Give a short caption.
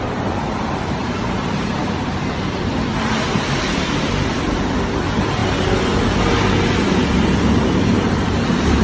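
Steady street traffic on a wet road, with one vehicle passing close by.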